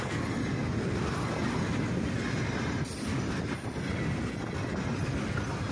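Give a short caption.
Container freight wagons rolling past close by.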